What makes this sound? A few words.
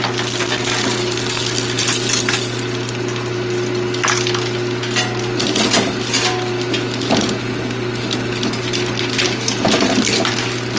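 shredder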